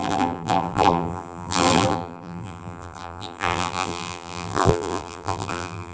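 Rustling and rubbing handling noises with scattered clicks as gloved hands work inside the open lower compartment of a heat pump water heater. The loudest are a brief scrape about one and a half seconds in and a sharp click about four and a half seconds in.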